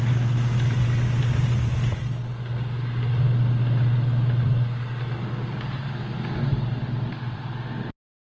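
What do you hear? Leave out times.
Baum 714 vacuum-feed paper folder running: a steady low hum from its motor and air pump under a continuous rushing clatter of rollers and sheets feeding through the folds.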